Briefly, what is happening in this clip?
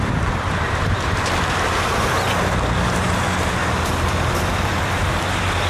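A motor vehicle's engine running steadily, a low hum under general street traffic noise.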